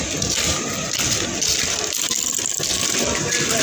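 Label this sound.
footsteps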